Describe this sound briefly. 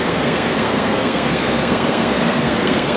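Steady rush of water in a dam's outflow channel, an even, unbroken hiss.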